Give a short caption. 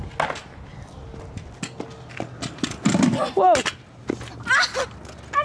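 Skateboard knocking and clacking on a concrete driveway.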